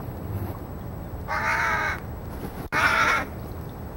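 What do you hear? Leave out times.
Hooded crows cawing.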